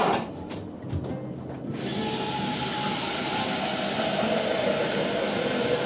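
Water running from a Cleansui purifier tap into a saucepan, a steady rush that starts about one and a half seconds in. A short, louder sound comes just before it, near the start.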